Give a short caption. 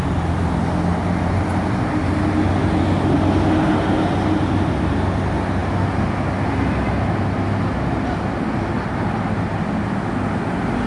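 Road traffic: a steady rumble of passing vehicles.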